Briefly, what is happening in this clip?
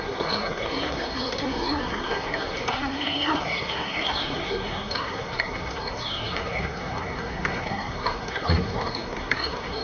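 Sound-art soundscape fading in.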